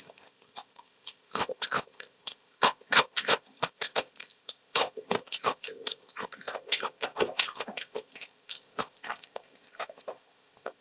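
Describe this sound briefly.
Close-miked chewing of kimchi and egg rice, with many small crisp crunches from the kimchi and a few louder bursts of eating noise.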